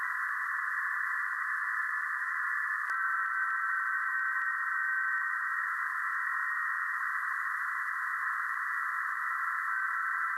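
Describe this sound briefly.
Shortwave receiver audio from SDR radios tuned to the 14.070 MHz PSK31 calling frequency: steady hiss in a narrow band.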